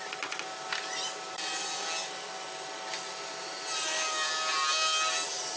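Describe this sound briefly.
Bench work on a small wooden frame.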